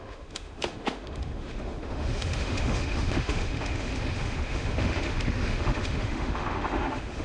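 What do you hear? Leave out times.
Santa Cruz Hightower full-suspension mountain bike rolling down a dirt singletrack: steady rumble of tyres on rough ground, with scattered clicks and rattles as the bike goes over bumps.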